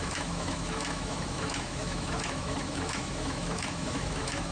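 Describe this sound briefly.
LX-836 outsole stitching machine sewing a leather sandal sole.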